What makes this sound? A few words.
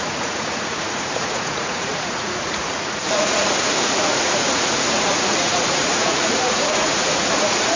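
stream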